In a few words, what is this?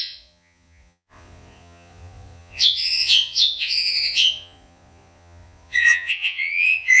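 thrush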